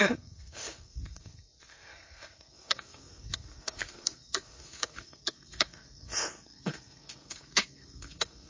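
Footsteps on a dry, leaf-strewn dirt trail: irregular sharp steps, a few louder bursts near the start and one about midway, over a steady high-pitched insect buzz.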